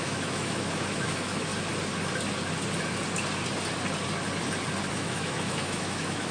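Aquarium filter running: a steady rush of moving water over a low electrical hum.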